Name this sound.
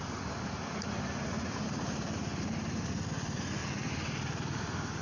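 background noise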